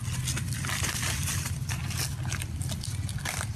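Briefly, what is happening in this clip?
Dry leaves crackling and rustling in irregular short bursts as long-tailed macaques shift about on the leaf-strewn ground, over a steady low rumble.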